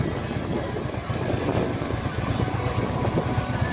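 A 2011 Harley-Davidson Electra Glide Ultra Limited's Twin Cam 103 V-twin idling through Vance & Hines exhaust, with a steady low pulse.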